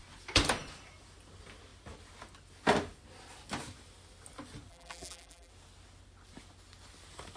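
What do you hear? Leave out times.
Tabletop handling sounds.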